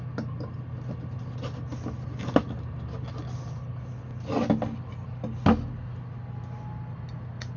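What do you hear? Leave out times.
An angle grinder and a painted steel plate being handled and set down on a wooden workbench: a few scattered knocks and clatters.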